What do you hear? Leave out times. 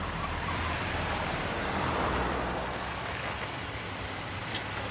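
A car's engine running with a steady low hum as the car drives up and sits idling.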